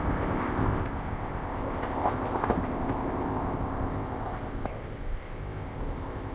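Outdoor street ambience with a vehicle passing, swelling about one and a half to two and a half seconds in and then fading.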